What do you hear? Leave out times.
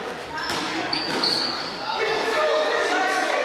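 Futsal ball being kicked and bouncing on a wooden sports-hall floor, with players' voices calling out, all echoing in the large hall.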